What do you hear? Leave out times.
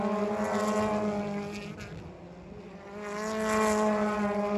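A stream of BTCC touring cars, turbocharged four-cylinder engines, passing one after another through a chicane.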